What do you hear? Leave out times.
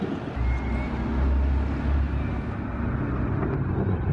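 Old cars driving past on a street, their engines and tyres running.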